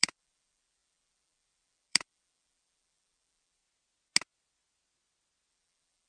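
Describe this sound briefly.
Computer mouse clicking.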